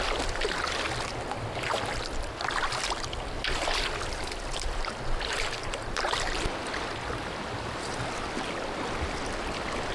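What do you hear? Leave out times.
Sea kayak paddling: the paddle blades splash into the water stroke after stroke and small choppy waves splash around the kayak.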